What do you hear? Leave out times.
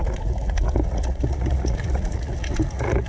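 Muffled underwater sound through an action-camera housing: a low rumble of water moving past the camera, with scattered clicks and crackles.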